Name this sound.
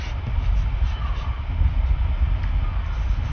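charcoal rubbing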